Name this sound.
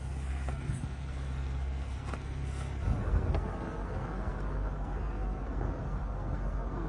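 jeep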